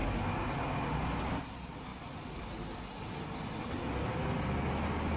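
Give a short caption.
Mercedes-Benz city bus diesel engine running, its pitch rising and falling repeatedly as it pulls.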